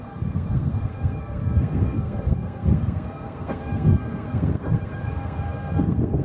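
Alstom Régiolis (B 85000 series) regional multiple unit rolling slowly into the station: a low, uneven rumble of the train with a thin steady whine over it, growing a little louder near the end as it comes close.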